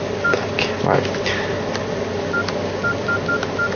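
Nokia E63 keypad tones: short, identical high beeps as keys on its QWERTY keyboard are pressed, one about half a second in, then five in quick succession near the end.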